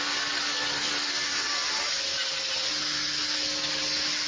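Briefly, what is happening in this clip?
Handheld electric disc sander grinding on the steel body panel of a bus, a continuous grinding whir. Its motor pitch dips and recovers now and then as it is pressed against the panel. It is sanding rust spots and paint blisters back to bare metal before they are filled with epoxy putty.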